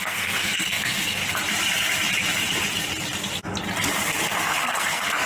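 Cumin seeds and whole spices sizzling in hot oil in a kadai: a steady hiss with small crackling pops. The sizzle breaks for an instant about three and a half seconds in and turns duller near the end, once ginger and garlic pieces are in the oil.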